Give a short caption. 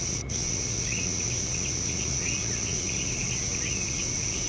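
Outdoor ambience dominated by a steady, high-pitched insect drone.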